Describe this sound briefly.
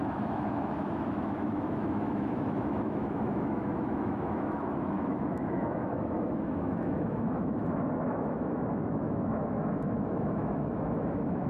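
Jet airliner engines, a steady rumble with no break.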